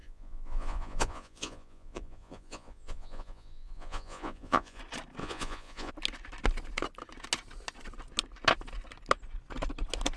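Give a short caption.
Juntek battery-monitor shunt being reassembled by hand: irregular metal and plastic clicks and knocks from a small spanner on its terminal nuts and from its plastic case being fitted, with low thumps of handling on a wooden table.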